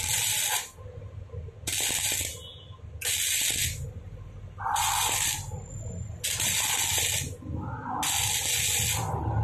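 Arc of a Daiden MIGI 130 wire-feed (MIG/flux-core) welder crackling and hissing in about seven short bursts, each under a second long, as the torch trigger is pulled and released to stitch-weld steel tube.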